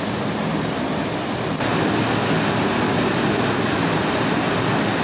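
Water of a small waterfall rushing down a narrow rock gorge: a steady, even rush that gets louder about two seconds in.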